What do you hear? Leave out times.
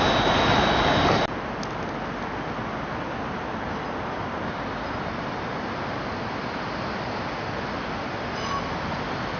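ScotRail Class 380 Desiro electric multiple unit running along the track, its wheels giving a steady high-pitched squeal over clicking and clatter from the rails.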